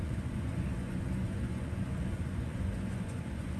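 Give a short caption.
Cabin noise of a Boeing 787-8 taxiing after landing: a steady low drone of the engines at idle and the wheels rolling.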